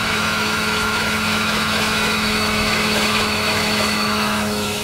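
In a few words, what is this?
model airplane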